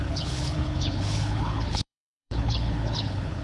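A bird chirping over and over, a short high chirp about every three-quarters of a second, over a steady low rumble. The sound cuts out completely for about half a second a little after one and a half seconds in.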